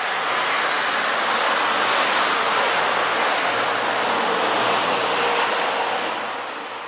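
A car passing on a wet, slushy road: tyre hiss swells, holds for several seconds and fades away as it goes by.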